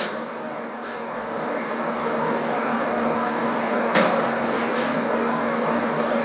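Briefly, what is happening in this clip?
Thread-rolling machine for making studs running steadily with a constant hum as its two oiled rolling dies turn. A few sharp bangs cut through it.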